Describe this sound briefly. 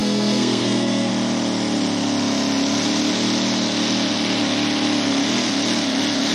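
Diesel pickup truck pulling a sled at full throttle.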